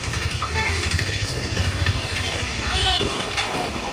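A motor vehicle's engine running, a low steady rumble in street traffic, with faint voices of people around.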